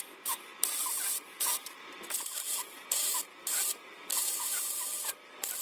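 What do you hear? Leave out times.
Electric arc welding on square steel tubing: a crackling, sizzling arc.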